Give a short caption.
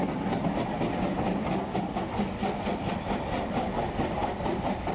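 Bulleid West Country class steam locomotive 21C123 'Blackmoor Vale' pulling away, its exhaust beating in a quick, steady rhythm that fades as it draws away.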